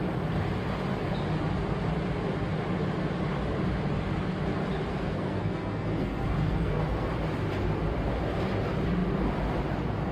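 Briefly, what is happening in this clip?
Steady, loud rush of an underground stream in a narrow cave passage, with the splashing of wading through it.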